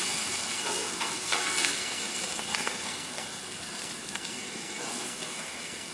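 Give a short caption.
Meat and pineapple rings sizzling on hot gas-grill grates: a steady frying hiss. A few light clicks of metal tongs are heard along the way.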